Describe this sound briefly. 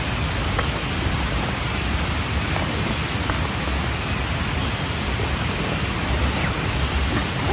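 Forest ambience.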